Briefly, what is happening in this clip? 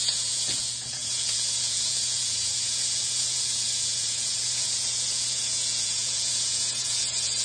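Marinated Korean beef short ribs sizzling on a hot electric grill plate.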